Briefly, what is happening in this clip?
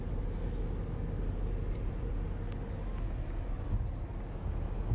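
Steady road noise inside a moving car's cabin: a low, even rumble with a faint steady hum.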